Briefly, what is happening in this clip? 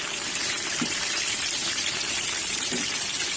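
Chicken wings frying in a pan of hot oil: a steady sizzle and crackle.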